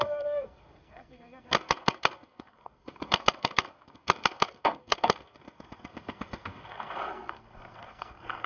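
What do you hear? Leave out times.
Paintball markers firing rapid strings of shots in several bursts.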